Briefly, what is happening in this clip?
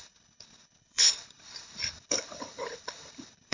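K'nex plastic rods and connectors clicking as they are pressed and snapped together by hand: a handful of sharp, irregularly spaced clicks.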